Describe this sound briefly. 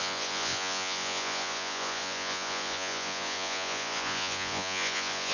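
Steady rain falling on a wet street.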